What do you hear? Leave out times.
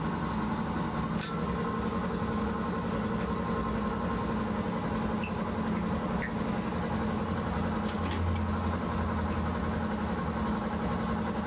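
A steady, loud motor drone like an engine running without change, with a few faint clicks over it.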